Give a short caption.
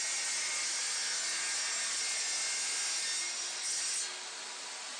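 Makita table saw running at full speed.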